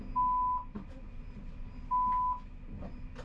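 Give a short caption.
Siemens Combino tram.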